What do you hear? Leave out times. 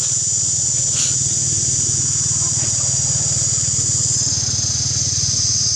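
Loud, steady high-pitched insect chorus that shifts slightly in pitch a few times, over a low steady hum.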